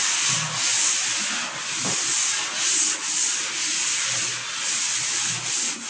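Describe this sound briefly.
Chalkboard eraser wiped back and forth across a blackboard, rubbing off chalk writing.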